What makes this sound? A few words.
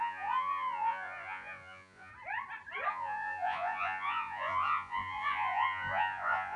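coyote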